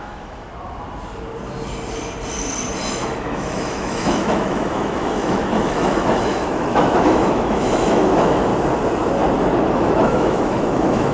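New York City subway train in an underground station: metal wheels squealing high on the rails about one and a half to three and a half seconds in, then a rumble that builds steadily louder and holds near the end.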